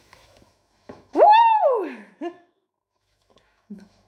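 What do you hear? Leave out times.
A person's voice.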